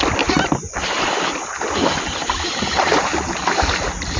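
Water splashing and sloshing with many small knocks and clicks around a kayak while a hooked largemouth bass is fought on a baitcasting rod.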